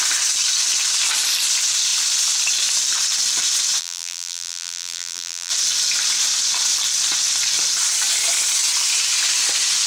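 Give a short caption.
Whole chicken sizzling as it browns in very hot olive oil in a stainless steel sauté pan, with occasional light clicks of a steel skimmer against the pan as the bird is turned.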